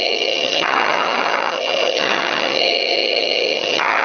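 Steady jet noise inside a fighter cockpit during climb-out: a constant rush of engine and air noise with a steady high whine over it, and a single click about a second in.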